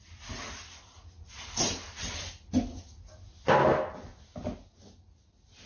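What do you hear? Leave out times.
Cardboard box and foam packing being handled: rustling and scraping.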